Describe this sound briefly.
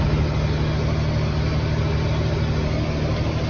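Loaded log truck's diesel engine idling, heard from outside beside the trailer.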